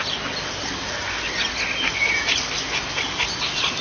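Dogs at play: a Dogue de Bordeaux and a Boxer making faint dog noises over a steady outdoor hiss. A few short high chirps come through, one held a little longer about two seconds in.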